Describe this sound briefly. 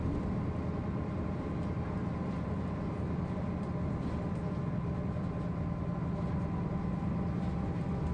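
Diesel engine and driveline of a 1999 MAN NG 262 articulated city bus running on the road.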